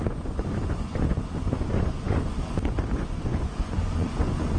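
Wind buffeting the microphone of a camera on a road bicycle riding at race speed, a loud, gusty low rumble.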